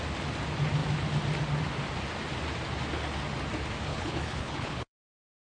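Steady hiss of rain, a nature-sound backing track, with a low rumble underneath; it cuts off suddenly about five seconds in.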